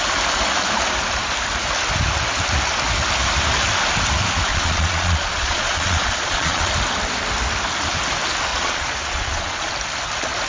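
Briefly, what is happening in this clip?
Shallow water rushing and rippling steadily over a shingle beach, a continuous babbling flow.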